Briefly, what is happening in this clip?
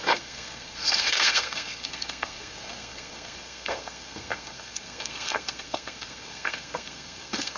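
Vacuum tube amplifier kits and circuit boards being moved by hand and set down on a cardboard-covered table.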